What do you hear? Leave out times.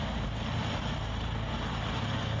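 Douglas C-47A's two Pratt & Whitney R-1830 Twin Wasp radial engines running steadily on the ground, a continuous low propeller drone.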